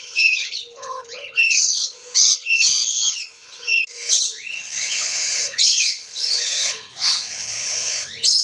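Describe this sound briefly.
Birds calling nonstop in a rapid stream of short, high-pitched chirps and squawks, from the black-capped lories and their chick.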